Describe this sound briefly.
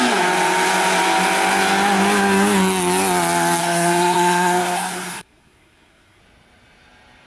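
Race car engine running hard at high revs.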